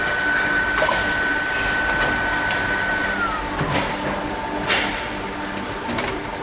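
Hydraulic plastic injection moulding machine running through its cycle: a steady high whine drops to a lower pitch about three and a half seconds in as the mould moves to close. A few sharp metallic clicks and clanks come from the moving mould and clamp.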